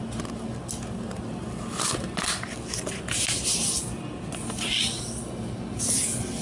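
A sheet of double-sided origami paper being folded diagonally in half and creased with the fingers: a few sharp crackles as the paper is handled, the loudest about two seconds in, then short rubbing swipes as the fold is pressed flat.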